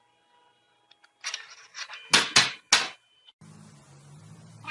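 Three loud, sharp noisy bursts in quick succession about two to three seconds in, then a low steady hum. Over the hum a cat gives one short meow about four and a half seconds in.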